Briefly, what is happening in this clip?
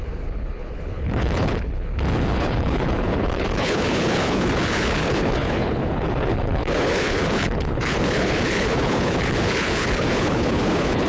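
Freefall wind rushing over a skydiver's helmet-camera microphone.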